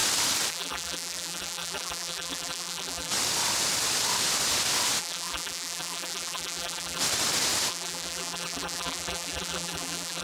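Bamboo leaves rustling in the wind, a dense, steady hiss much like rain.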